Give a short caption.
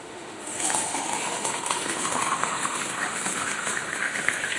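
Hot water poured from a kettle into a ceramic mug.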